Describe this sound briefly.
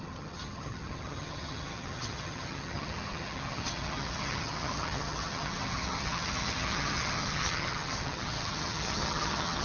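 City road traffic on a wet street.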